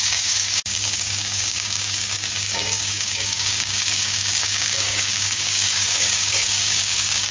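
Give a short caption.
Sliced green chillies and onion sizzling in hot oil on a flat tawa griddle, a steady hiss, with a metal spoon clicking and scraping against the griddle as the vegetables are stirred.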